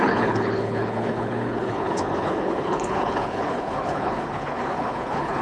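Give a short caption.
Ineos Grenadier's turbocharged straight-six running as it drives, heard from inside the cabin with the roof hatch open, over steady road and wind noise.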